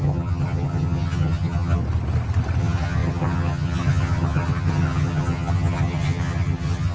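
Motorboat under way, its engine beneath the swim platform running steadily with the propellers churning the water at the stern: a constant low drone under hissing, splashing water.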